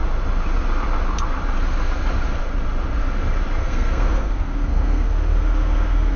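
Volvo FH12 480's diesel engine running as the truck drives, heard inside the cab as a steady low drone under road and wind noise; the engine's low note changes less than half a second in.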